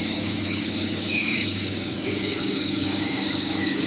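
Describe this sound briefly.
Steady workshop machine noise: a continuous high hiss over a low hum.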